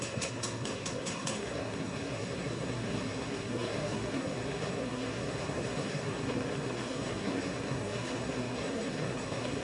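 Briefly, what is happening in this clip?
Disposable dental mask production machine running, with a rapid, even mechanical clicking over a steady hum.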